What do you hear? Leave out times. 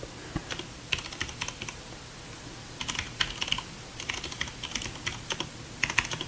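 Computer keyboard being typed on: keys clicking in quick runs with short pauses between them, over a low steady hum.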